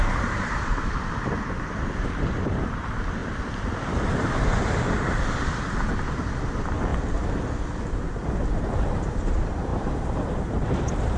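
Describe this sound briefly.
Wind buffeting the microphone on a moving electric scooter, mixed with road and traffic noise that swells and fades.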